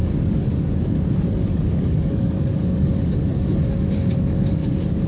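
Jet airliner cabin noise in flight, heard from a window seat of an Airbus A321-200: a loud, steady roar of the engines and rushing air, with a steady mid-pitched hum running through it.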